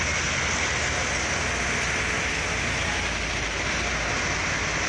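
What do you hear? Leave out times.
Diesel engines of a convoy of loaded sugarcane trucks running at full throttle through a bend, a loud steady rumble that carries on without a break.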